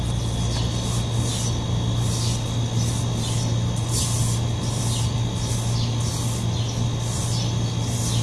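Broom sweeping a tiled floor, a swish every half second to a second, over a steady low hum.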